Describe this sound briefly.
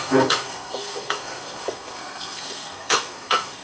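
Wooden spatula stirring dry grated coconut in a non-stick pan.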